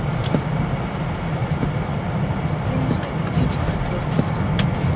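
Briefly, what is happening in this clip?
In-cabin road and engine noise of a BMW X5 with a six-cylinder diesel, driving on a wet lane.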